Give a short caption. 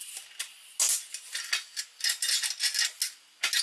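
Small metal clicks, taps and scrapes from taking apart a 1950s Doepke Adams pressed-steel toy road grader: a hooked tool works at the cap holding a rubber-tyred wheel on its axle.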